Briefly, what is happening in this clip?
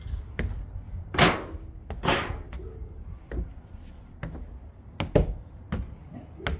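Footsteps knocking and thudding on weathered wooden exterior stairs and a wooden porch deck, with a dog barking a few times.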